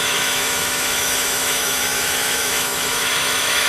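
Airbrush spraying dark green food colouring through a paper stencil: a steady hiss of air with the even hum of the airbrush's compressor running underneath.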